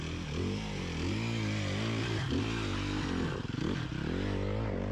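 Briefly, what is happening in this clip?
Two-stroke KTM 300 EXC enduro bike engine revving up and down over and over as it picks its way over rough ground, with clatter and knocks from the bike over rocks and roots.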